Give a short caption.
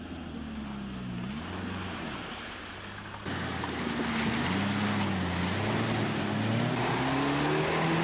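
Off-road 4x4 engines revving hard, their pitch climbing, holding and falling again and again as the vehicles churn through mud.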